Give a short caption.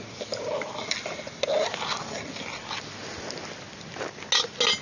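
Pots, bowls and utensils clinking and knocking now and then, in separate short strikes.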